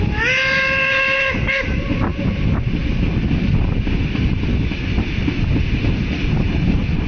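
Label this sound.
steam whistle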